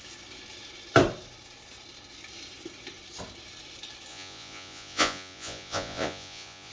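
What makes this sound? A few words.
coffee machine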